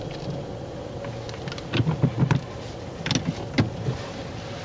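Car engine idling, heard from inside the cabin, with two short clusters of clicks and knocks about two and three and a half seconds in as the handbrake and gear lever are worked after parking.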